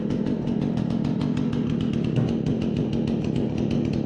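Chainsaw engine running at a steady speed with a fast, even pulsing and no revving.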